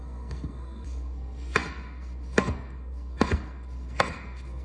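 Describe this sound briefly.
Kitchen knife chopping mushrooms on a wooden cutting board.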